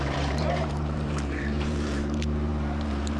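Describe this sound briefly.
An engine running steadily at a constant speed, with scattered clicks and knocks over it.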